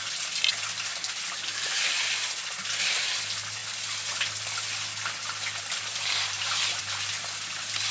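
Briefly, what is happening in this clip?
Hand trowel scraping and smoothing wet concrete, a gritty wet rasping in repeated strokes.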